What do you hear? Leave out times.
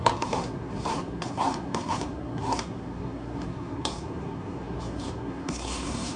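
Wooden stir stick scraping and tapping against a small plastic cup as acrylic paint is scraped out into a pour cup: a run of short scrapes and clicks.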